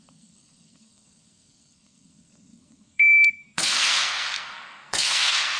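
Shot timer's start beep, one short high tone, then two rifle shots from an AR-style rifle, the first a moment after the beep and the second a little over a second later. Each report rings out and fades over about a second.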